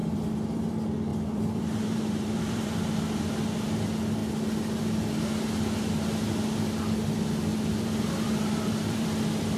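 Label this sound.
hand tools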